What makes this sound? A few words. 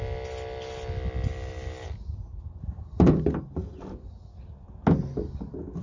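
hair clippers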